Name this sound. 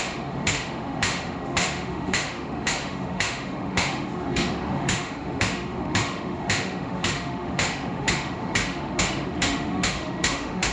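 hammer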